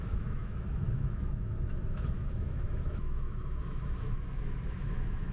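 Steady low rumble of engine and tyre noise heard from inside a moving car's cabin.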